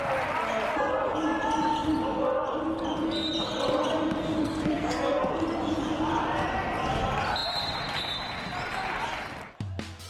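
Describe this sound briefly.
Live basketball game sound in a large gymnasium: several voices shouting and calling continuously from players and the bench, with the ball bouncing on the hardwood floor now and then.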